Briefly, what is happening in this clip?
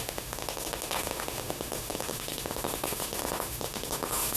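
Long fingernails tapping and scratching rapidly on the cardboard box of a makeup palette, a dense run of quick light clicks that comes and goes in busier spells.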